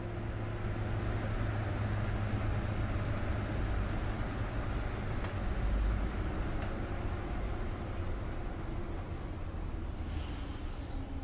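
Commuter train running, heard from inside the carriage: a steady low rumble with a few faint clicks, swelling slightly about halfway through.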